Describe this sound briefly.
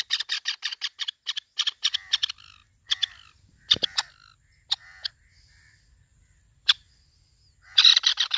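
Grey francolin chicks peeping softly and repeatedly.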